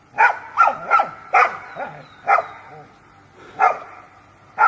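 A dog barking at a bear: about seven short, sharp barks, a quick run of four in the first two seconds, then spaced out.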